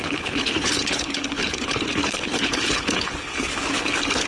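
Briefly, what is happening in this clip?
Mountain bike rolling downhill on a rutted dirt trail, heard from a handlebar-mounted camera.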